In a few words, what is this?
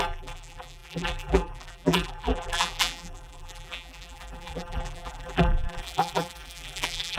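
frying pan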